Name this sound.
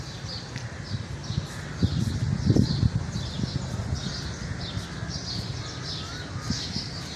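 bird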